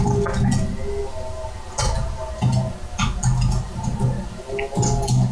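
Computer keyboard keys being typed: faint, irregular clicks.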